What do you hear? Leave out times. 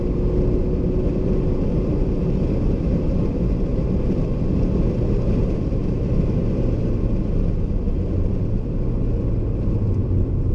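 Ford Focus RS Mk3's turbocharged 2.3-litre four-cylinder engine running hard on track, heard from inside the cabin together with heavy road and wind noise.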